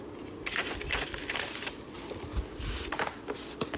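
Handling noise: a hand brushing and rubbing against the phone right at its microphone, a run of irregular short rustles and scrapes over a steady low room hum.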